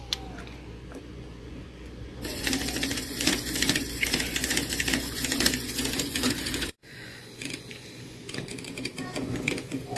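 A handheld milk frother whirring as its coil whisk spins through a greens-powder drink in a glass bottle. It starts about two and a half seconds in and stops abruptly about six and a half seconds in.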